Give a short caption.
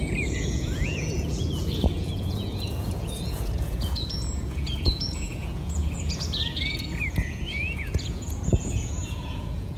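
Several birds chirping and singing over a low steady rumble, with four sharp knocks spread through it.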